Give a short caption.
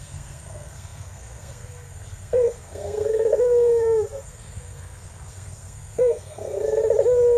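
Tangerine-coloured puter (ringneck/Barbary) dove cooing: a short note.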